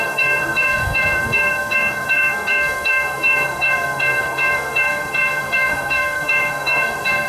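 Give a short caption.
Railroad grade-crossing warning bell ringing with rapid, even strokes.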